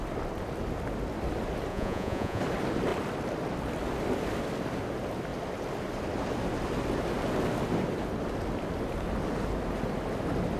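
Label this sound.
wind and waves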